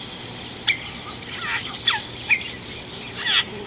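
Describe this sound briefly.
Birds calling over and over in short, repeated calls.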